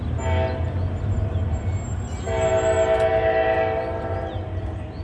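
Locomotive air horn on an Amtrak passenger train sounding at a grade crossing: a short blast about half a second in, then a long blast of about two seconds, then another blast starting near the end, over a steady low rumble.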